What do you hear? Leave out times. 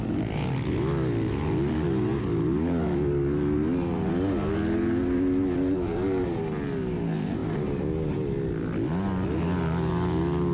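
1996 Honda XR100R's air-cooled four-stroke single-cylinder engine running hard in a dirt-bike race, heard from on the bike, its revs rising and falling over and over as the rider opens and closes the throttle.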